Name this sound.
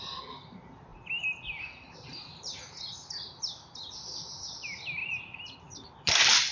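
air rifle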